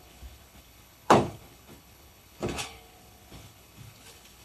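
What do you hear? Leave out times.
About half a dozen sharp knocks and taps of a wide steel joint knife and a roll of mesh drywall tape against the wall while the tape is pressed on and smoothed, a few with a brief metallic ring.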